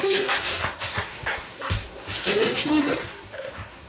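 A woman sobbing in short, broken whimpering cries.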